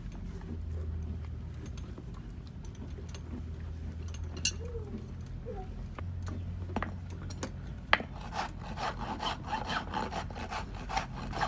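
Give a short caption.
Farrier's hoof rasp filing a horse's hoof.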